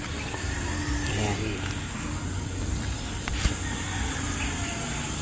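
Steady high-pitched insect chirring over quiet rural outdoor ambience, with a single sharp click about three and a half seconds in.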